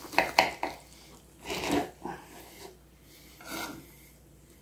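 Kitchen knife sawing through a bacon-wrapped pork tenderloin on a wooden cutting board: a few faint clicks about half a second in, then short rasping strokes around two seconds and again near the end as the slice comes free.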